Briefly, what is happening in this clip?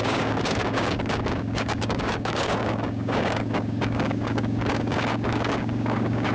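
Motorcycle engine running at a steady cruise under heavy wind buffeting on the microphone.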